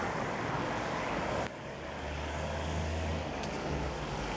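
Busy city street traffic, a steady roar of passing vehicles. About two seconds in the sound changes abruptly, and a low, steady engine hum from a nearby vehicle stands out under the traffic.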